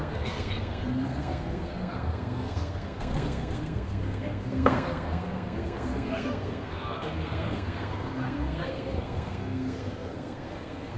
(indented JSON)
{
  "title": "Kreuzberg, Markthalle Neun - closing hours",
  "date": "2015-05-30 18:10:00",
  "description": "(binaural) most vendors packing their goods and closing the stands. the market getting slowly empty but still a bunch of people hanging around, having food, drinks, talking.",
  "latitude": "52.50",
  "longitude": "13.43",
  "altitude": "41",
  "timezone": "Europe/Berlin"
}